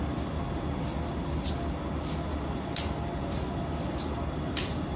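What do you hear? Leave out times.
Kittens playing with a tinsel wand toy on a tile floor: a scatter of light clicks and crinkles over a steady low hum.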